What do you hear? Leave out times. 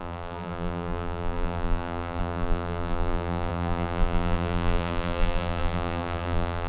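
Car driving along the road.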